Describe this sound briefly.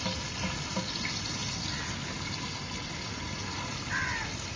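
Coated chicken pieces deep-frying in a wide steel pan of hot oil over a wood fire, a steady sizzle, with a few light knocks of the ladle as the pieces are stirred.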